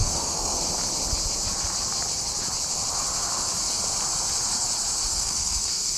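A steady outdoor chorus of insects: an even, high-pitched hiss that holds without a break.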